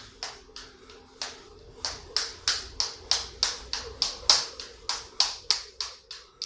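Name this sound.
jump rope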